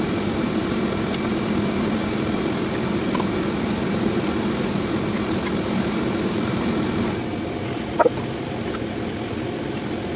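A steady machine drone, like a motor running, with a faint high whine. It eases slightly about seven seconds in, and a short rising squeak comes about a second later.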